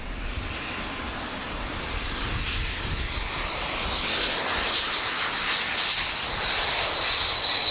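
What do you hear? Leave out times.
Boeing 727's three rear-mounted Pratt & Whitney JT8D turbofans on landing approach, loud and steady with a low rumble.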